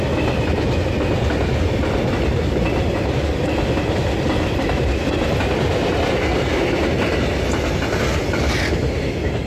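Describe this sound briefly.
Freight train behind a ZSSK Cargo class 131 twin electric locomotive.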